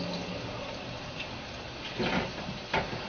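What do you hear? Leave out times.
Food deep-frying in a skillet of hot oil: a steady sizzle with crackles, while a slotted spoon and tongs click against the pan and a wire cooling rack.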